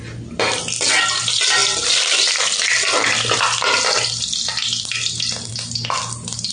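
Whole spices (cumin, fennel, star anise, cinnamon, bay leaf, cloves) sizzling and crackling in hot oil in an aluminium karahi, stirred with a metal spoon. The sizzle rises sharply about half a second in and is loudest around the middle.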